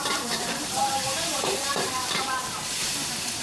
Cooking Khao Pat
WLD, Bangkok, Thailand, cooking, market, food
Khlong Toei, Bangkok, Thailand, July 2010